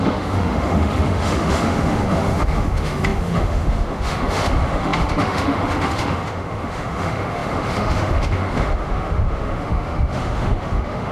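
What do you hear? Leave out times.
A tram running on its rails, heard from aboard: a steady rumble of wheels and running gear with scattered clicks and clacks over the track.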